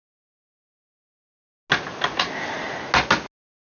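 Dead silence, then from about halfway through a few faint clicks and taps as hands handle a mini PC's bottom cover and its screws, ending in two sharper clicks in quick succession.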